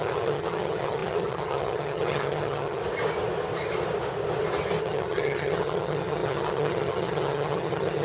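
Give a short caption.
Kominato Railway KiHa 200 diesel railcar running steadily along single track, heard from the cab: a continuous engine and wheel drone with clacking over rail joints on rough, poorly kept track.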